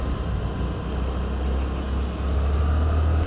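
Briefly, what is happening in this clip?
Honda Dio scooter on the move: a steady low rumble of engine and wind on the handlebar microphone, with road noise.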